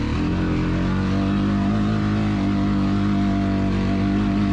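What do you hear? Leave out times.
Honda ATV engine running at a steady pull on the trail.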